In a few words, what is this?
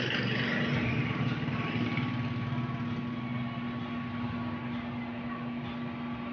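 power amplifier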